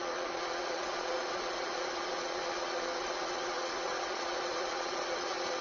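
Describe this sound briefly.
Manual lathe parting off a 50 mm hollow steel bar (Ovako 280) under flood coolant. The spindle turns and the parting blade cuts steadily, with a constant whine of several steady tones.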